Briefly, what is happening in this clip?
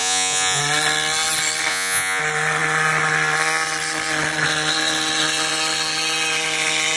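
Pneumatic reciprocating air saw cutting away the outer part of a badly rusted brake dust shield, with the steady hiss of its air exhaust.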